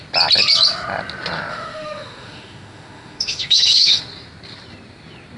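Small birds chirping in short rapid bursts, loudest at the very start and again about four seconds in, with fainter short calls after.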